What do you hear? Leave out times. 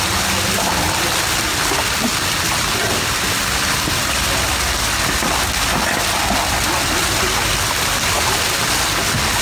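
Steady hiss of water at an open-air bathing pool.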